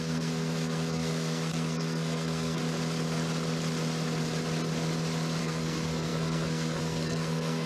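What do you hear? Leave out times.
Outboard motor of a small fishing boat running at a steady cruising speed: a constant hum with wind and water rush.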